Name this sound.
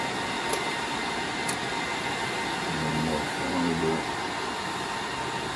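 server fans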